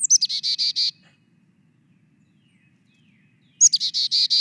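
Recorded Carolina chickadee chick-a-dee call: a high note sliding down, then a quick run of about six buzzy 'dee' notes. After a pause of about two and a half seconds, a second call starts near the end with a longer run of 'dee' notes.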